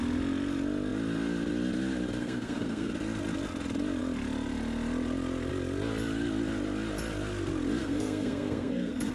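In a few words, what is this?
dirt bike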